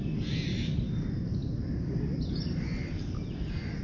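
Outdoor ambience picked up by a phone's built-in microphone: a steady low background rumble, with faint bird calls about half a second in and again around two and a half seconds.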